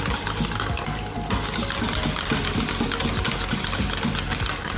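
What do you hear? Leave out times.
Rapid, irregular clicking and scraping of a utensil whisking or stirring in a bowl, over a steady low hum.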